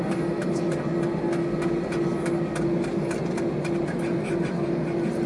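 Cabin noise of an Airbus A320 taxiing with its CFM56 engines at low power: a steady hum with one steady tone running through it, plus a scatter of light clicks and rattles.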